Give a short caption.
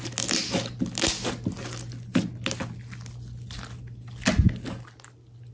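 Hands kneading, stretching and squeezing thick brown slime, making sticky crackling and popping clicks.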